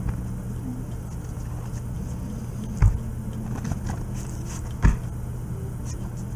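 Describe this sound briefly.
Hands rustling and crinkling a rolled paper card while unrolling it, with a few sharp knocks.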